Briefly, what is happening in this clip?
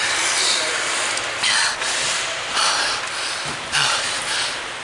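Ice hockey play.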